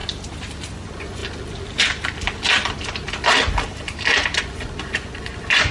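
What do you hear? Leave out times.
Foil wrapper of a block of cream cheese crinkling as it is peeled open: a few faint crackles.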